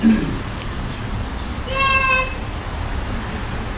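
A young child's short, high-pitched cry about two seconds in, lasting about half a second, over a steady background hiss.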